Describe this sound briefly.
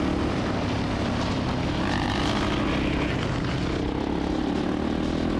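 Suzuki LTZ 400 quad's single-cylinder four-stroke engine running under way, close up, its note stepping up and down several times as the throttle and gears change.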